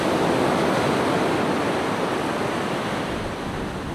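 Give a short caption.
Ocean surf on a sandy beach: small waves breaking and washing up the sand.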